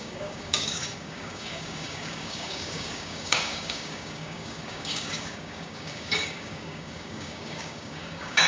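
Metal ladle clinking and scraping against stainless steel pots as cooked biryani rice is scooped from one pot into another. About five sharp clinks, the loudest near the end.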